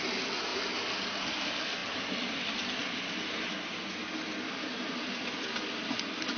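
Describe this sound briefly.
Model railway train, a streamlined A4 Pacific locomotive model with coaches, running over the layout's track: a continuous rattling clatter of wheels over rail joints and points.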